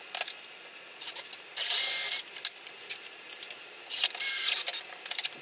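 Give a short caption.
Scattered clicks, knocks and short scraping rustles as timber rails and small metal and plastic tools are handled and set down on a wooden frame, with louder scrapes of wood on wood now and then.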